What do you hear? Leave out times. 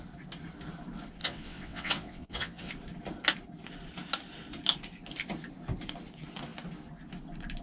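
Small metal clicks and taps at irregular intervals as a bolt is screwed into a bicycle frame's rack mount.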